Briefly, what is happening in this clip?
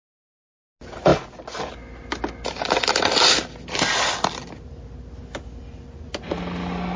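A paper packet of instant oatmeal being torn open and crinkled.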